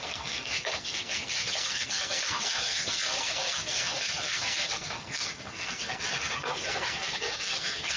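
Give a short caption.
Shaving brush working Proraso shaving-soap lather over a beard and neck.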